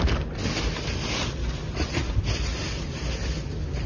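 Shopping bags rustling and crinkling as purchases are handled, in uneven surges that ease off toward the end.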